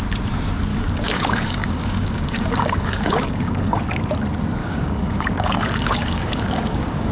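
Paddle strokes in calm water: a few irregular splashes and drips of water from the paddle over a low, steady rumble.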